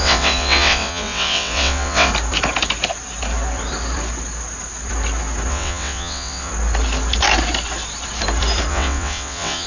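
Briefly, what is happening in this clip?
Insects chirring in a steady high drone.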